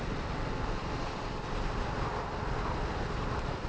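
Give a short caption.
BSA Gold Star 650's single-cylinder engine running steadily at a road cruise, mixed with wind noise on the microphone.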